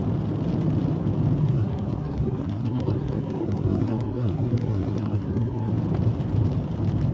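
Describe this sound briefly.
Steady road noise inside a car driving on a wet motorway: tyres on wet asphalt and the car's running drone.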